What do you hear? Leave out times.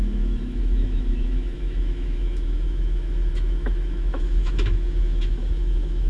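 DB Class 612 diesel tilting railcar heard from on board while running: a steady low rumble of engine and running gear.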